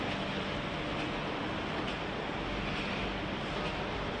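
Steady machinery noise of a continuous snack-frying line running, with fried snack chips sliding and tumbling down a stainless steel discharge chute.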